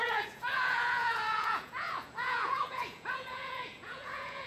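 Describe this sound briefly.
Men yelling.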